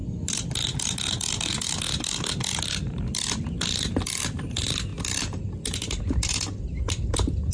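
Manual strapping tensioner ratcheting as its lever is pumped, the pawl clicking while it pulls green plastic strap tight around a stack of pallet boards. A rapid run of clicks that thins out after about five seconds.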